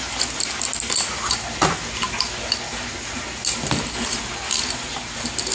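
Scattered light clicks and taps of a car air-conditioning recharge hose kit being handled: brass fittings, gauge and valve knocking together as it is unwrapped from its paper packaging.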